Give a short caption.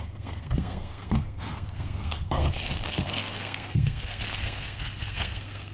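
A cardboard shipping box being opened by hand, with scattered knocks and scrapes of the flaps.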